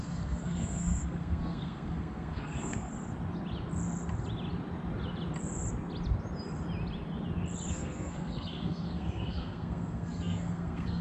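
Birds chirping and calling, with a high call repeated every second or two among many shorter chirps. Under them is a steady outdoor background with a low hum.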